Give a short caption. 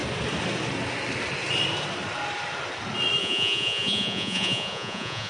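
Busy city street traffic: vehicle engines running.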